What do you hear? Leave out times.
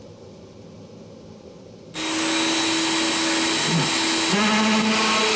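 A few sharp knocks.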